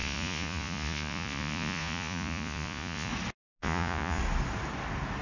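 Steady hiss of pork chops sizzling on a charcoal grill, with a low rumble underneath. The sound cuts out completely for a split second about two-thirds of the way through.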